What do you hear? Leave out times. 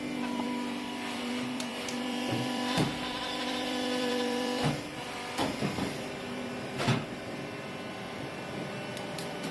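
Hydraulic biomass briquette press running on sugarcane bagasse as briquettes are pushed out.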